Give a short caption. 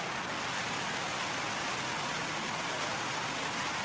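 Steady, dense hiss of heavy rain falling on forest foliage, unchanging throughout.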